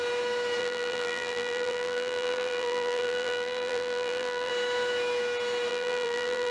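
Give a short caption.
Laguna PX12 portable planer with its QuadTech1 carbide-insert cutterhead taking a pass on a long board: a steady, high motor whine at one even pitch under the load of the cut.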